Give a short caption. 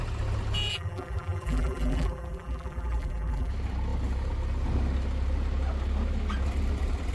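Heavy diesel machinery engines running hard at work, a backhoe loader and tractor, with the engine note rising and easing off several times.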